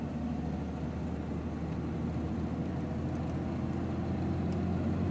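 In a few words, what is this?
truck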